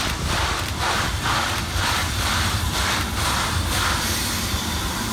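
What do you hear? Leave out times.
JNR Class C56 steam locomotive C56 160 working under steam.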